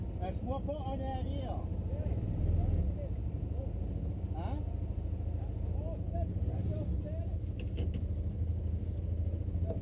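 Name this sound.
vehicle engine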